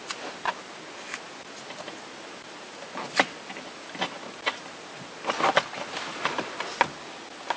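Hands handling wiring and a plastic connector behind a car's lower dashboard trim: scattered faint clicks and light rustles, with a short run of them a little past the middle.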